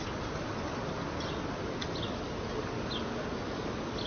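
Steady low outdoor background rumble, with a few faint short high chirps scattered through it.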